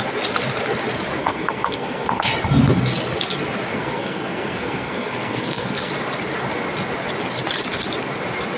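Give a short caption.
Plastic courier mailer bag crinkling and being torn open by hand, with scattered clicks and taps from handling.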